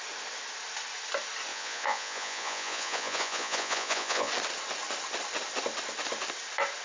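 Chicken breast sizzling steadily on a hot grill pan, with a chef's knife tapping on a wooden cutting board as a garlic clove is finely minced: a few single knocks, a run of quick light taps in the middle, and one louder knock near the end.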